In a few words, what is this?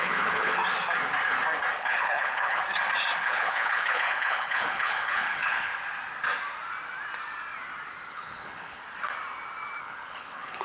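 voices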